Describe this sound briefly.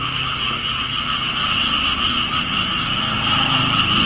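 Steady, dense chorus of frogs croaking.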